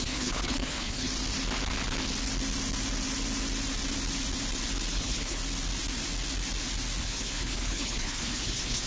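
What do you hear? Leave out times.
Racing kart's Briggs & Stratton Animal single-cylinder four-stroke engine running hard at speed, under heavy wind rush over the onboard microphone.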